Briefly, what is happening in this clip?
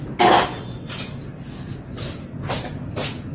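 Kitchen utensils and dishes being handled, a string of scattered clinks and knocks.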